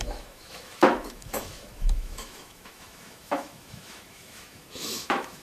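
Plastic ladle knocking against an enamel soup pot and a ceramic soup plate as beetroot soup is ladled out: about six separate knocks, the loudest a little over half a second in, with a short pour of soup into the plate near the end.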